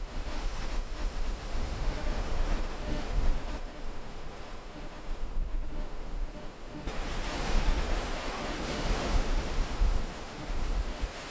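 Sea waves breaking on the shore, with wind buffeting the microphone in a low rumble. About six and a half seconds in, a bigger wave breaks and washes up with a louder hiss.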